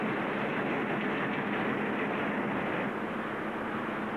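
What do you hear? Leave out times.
A ship pushing through fjord ice: a steady low engine hum, with rushing noise of broken ice and water along the hull. It comes in several spliced sections that change level and character abruptly.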